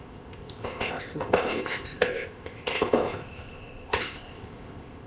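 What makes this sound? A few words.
dishes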